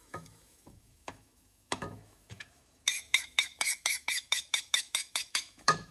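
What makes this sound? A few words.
plate tapping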